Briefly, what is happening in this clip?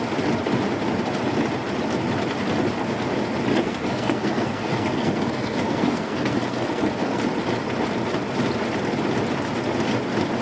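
Heavy rain falling steadily on a zinc sheet roof: a dense, even patter that does not let up.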